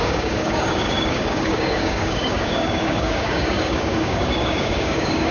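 Steady low mechanical rumble and drone of a mall lobby, the hum of escalator and air-handling machinery, with faint short high chirps now and then.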